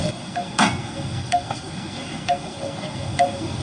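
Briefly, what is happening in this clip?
A cleaver chops raw chicken into pieces on a wooden chopping block.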